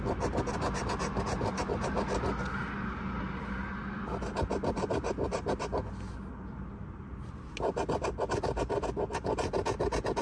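A coin scratching the coating off a lottery scratch-off ticket in quick back-and-forth strokes, in three spells with short pauses between.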